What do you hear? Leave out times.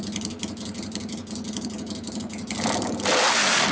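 Custom Harley-Davidson V-Rod Night Rod's liquid-cooled V-twin idling through its aftermarket twin exhaust.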